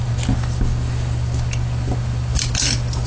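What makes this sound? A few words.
metal sleeve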